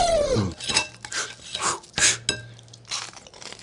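A falling vocal sound trails off at the start, then light clinks of cutlery and dishes on a metal tray and plate, with small eating noises.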